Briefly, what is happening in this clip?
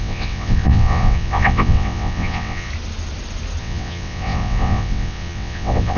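Kayak paddling from on board a plastic kayak.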